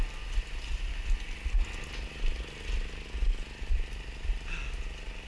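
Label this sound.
footsteps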